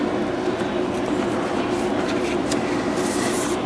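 Paracord rustling and sliding as a strand is worked through a Turk's head knot on a PVC pipe with a metal fid, faint against a steady low room hum, with a brief hiss of cord being drawn through near the end.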